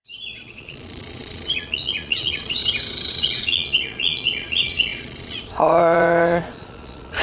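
A songbird singing a quick series of high chirping notes, about four a second, for some three seconds. About six seconds in comes a short, low voice sound, followed by a couple of faint clicks.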